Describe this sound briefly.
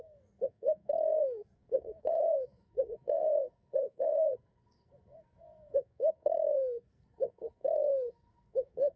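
Spotted dove (cu gáy) giving its fast 'thúc gù' cooing.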